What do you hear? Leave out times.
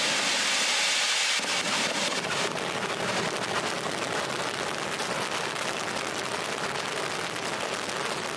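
A dense daytime barrage of firework rockets launching and bursting in rapid succession.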